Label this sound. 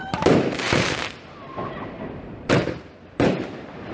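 firework cake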